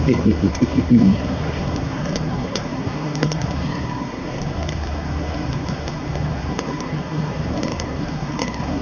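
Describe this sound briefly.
Dry bracken tinder and small kindling catching fire from a char-cloth ember: irregular crackling and popping as the flames take hold, over a steady low hum.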